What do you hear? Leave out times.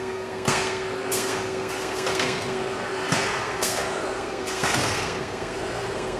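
Automated palletizing line running, with a steady machine hum and a constant tone.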